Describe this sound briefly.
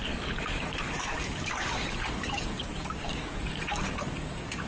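Water splashing and trickling in irregular bursts, with a few short high chirps now and then.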